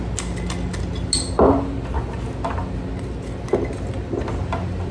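Light, dry freeze-dried sweet potato slices clicking and clinking against a glass canning jar as they are shaken down and dropped in one by one. One louder knock comes about one and a half seconds in.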